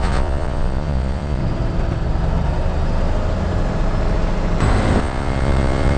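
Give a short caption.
Diesel engine of a 1987 International Paystar dump truck pulling the truck down the road, heard from inside the cab.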